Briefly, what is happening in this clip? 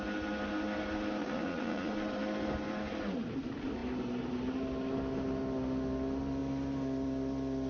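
Yamaha WaveRunner III 650 personal watercraft's two-stroke twin engine running under way at a steady pitch.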